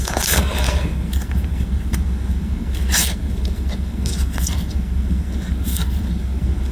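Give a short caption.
A Digimon Card Game booster pack's foil wrapper being torn open.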